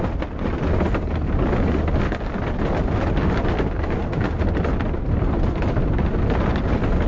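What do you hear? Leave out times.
Small motor-taxi driving across a wooden-plank suspension bridge deck: a steady low engine drone under a continuous rattling rumble of the wheels over the boards.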